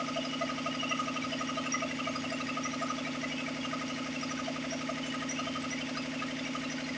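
5 hp piston air compressor running steadily, a continuous hum with a fast, even mechanical chatter from the pump.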